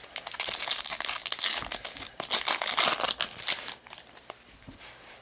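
Foil wrapper of a trading card pack crinkling as it is torn open, a rapid run of crackles for about four seconds that then dies away.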